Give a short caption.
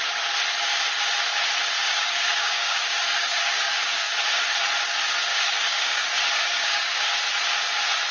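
Rubber/EVA splitting machine running steadily as it splits a rubber sheet: a constant high hiss with a few steady tones underneath.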